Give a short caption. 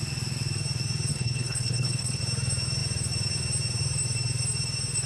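Steady outdoor background noise.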